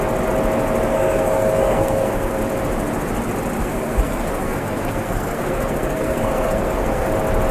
Barragem, Salto do Castro, Paradela - Paradela, Barragem, Salto do Castro
Salto do Castro com som da barragem. Aqui o Douro entra pela primeira vez em Portugal. Mapa Sonoro do Rio Douro The general soundscape with the sound of the Power Plant. Here the Douro enters the Portuguese territory for the first time. Douro River Sound Map.